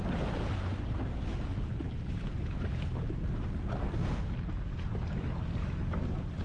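Wind buffeting the microphone over water rushing and splashing against the hull of a moving jet ski, with a heavy, steady low rumble and repeated short splashes.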